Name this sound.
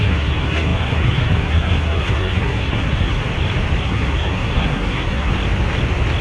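insect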